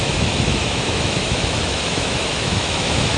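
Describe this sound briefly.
Ocean surf washing onto a beach, a steady rushing noise, with wind noise on the microphone.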